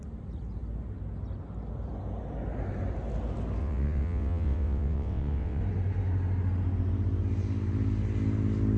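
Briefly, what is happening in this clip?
Road traffic: motor vehicles passing one after another, their engine sound swelling and fading away.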